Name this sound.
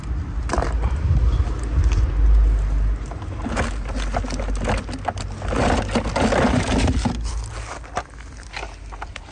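toy cars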